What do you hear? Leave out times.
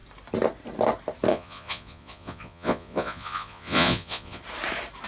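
Dogs crunching and chewing on puffed pig snouts: irregular sharp cracks and crunches.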